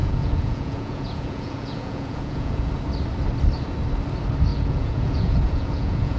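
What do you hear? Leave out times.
Low rumble of an approaching State Railway of Thailand diesel-electric locomotive, swelling and easing in level, with a faint steady hum and short high chirps over it.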